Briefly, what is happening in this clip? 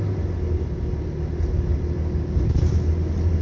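Mercedes-Benz Citaro O530 city bus's diesel engine running, heard from inside the bus as a steady low drone whose pitch shifts in steps several times.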